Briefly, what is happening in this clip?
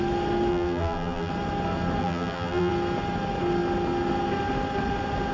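Bixler 3 RC plane's electric pusher motor and propeller running steadily, a constant whine over rushing air, heard from a camera on board the plane in inverted flight.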